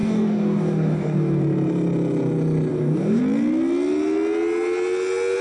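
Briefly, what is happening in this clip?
Federal Signal Thunderbolt 1000T dual-tone (4/5 port) outdoor warning siren sounding, its horn rotating.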